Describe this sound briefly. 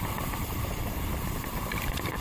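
Steady rush of wind and water spray while being towed on a slalom water ski, with a faint steady whine underneath and a few louder surges of spray.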